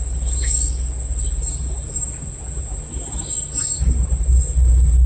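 Insects giving a steady, high-pitched chirr from the surrounding bushes. A low rumble of hand-held microphone handling comes in during the second half.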